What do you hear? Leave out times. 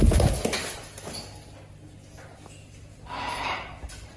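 Macaw's wings flapping in flight.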